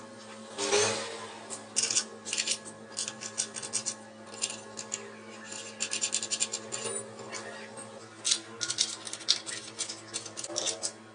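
Metal wing nuts and washers being spun by hand onto threaded bolts through a plywood panel: many quick, light metallic clicks and scrapes. A louder scraping knock comes about half a second in.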